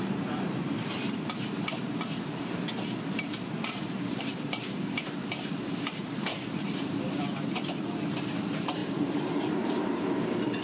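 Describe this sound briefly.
Stir-frying in a wok, likely the fried rice for the stuffing: a metal ladle scrapes and clanks against the wok over steady sizzling, with frequent sharp knocks throughout.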